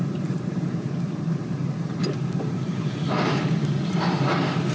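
Car running slowly, heard from inside the cabin as a steady low hum while it rolls onto a ferry's loading ramp. A few short rushes of noise come in the second half, and a short knock sounds at the very end.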